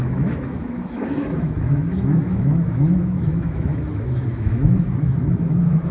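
Jet ski engines running, their pitch rising and falling again and again as the riders open and close the throttle through tight turns. More than one engine is heard at once.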